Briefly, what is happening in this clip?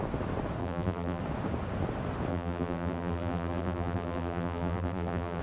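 Steady noise of heavy rain falling on an umbrella, mixed with a flood-swollen river rushing over boulders.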